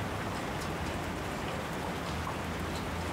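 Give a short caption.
Steady rain falling: a dense, even patter with scattered single drops standing out.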